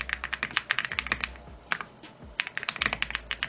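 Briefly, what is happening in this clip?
Continuous typing on a Tiger80 Lite mechanical keyboard fitted with Akko Cream Yellow V3 linear switches and Kat Monochrome keycaps: a dense, clacky run of keystrokes.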